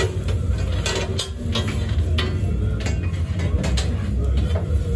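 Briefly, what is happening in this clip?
Steel knives scraping and tapping on a steel flat-top griddle, and a flat metal press set down on a toasting sandwich, with food sizzling. The sharp metal clicks and knocks come irregularly, a dozen or so, over a steady low hum.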